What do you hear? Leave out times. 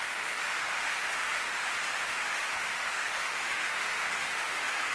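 Audience applauding steadily in a concert hall, swelling slightly.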